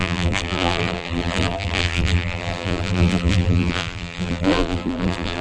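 Mountain bike rolling down a dirt singletrack: low wind buffeting on the camera's microphone and tyre rumble, with scattered clicks and rattles from the bike and one louder knock a little before the end.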